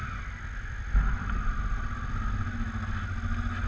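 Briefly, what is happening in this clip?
Honda Africa Twin XRV750 V-twin motorcycle engine running as the bike rolls out and pulls away.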